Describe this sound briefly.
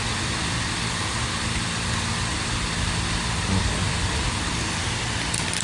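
Steady faint hiss and low hum of room tone.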